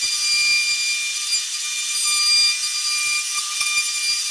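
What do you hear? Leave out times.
DeWalt plunge router running at speed with a steady high whine while cutting a recess in plywood.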